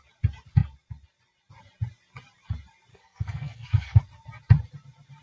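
Computer keyboard and mouse clicks: scattered single taps, then a quick run of keystrokes about three seconds in as a search is typed.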